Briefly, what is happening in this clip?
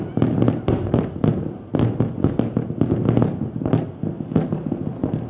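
Large aerial fireworks display.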